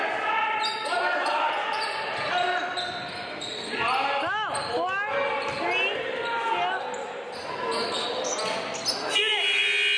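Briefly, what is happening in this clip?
Gym crowd voices and shouts with sneakers squeaking on the hardwood court.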